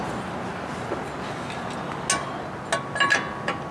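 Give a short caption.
Sharp, irregular metallic clinks of a large socket and wrench on a truck hub's axle spindle nut as it is tightened down to seat the wheel bearings. There are about eight clicks, some with a short ring.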